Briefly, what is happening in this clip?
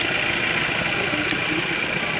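A stationary safari jeep's engine idling with a low steady hum, under a steady high-pitched drone.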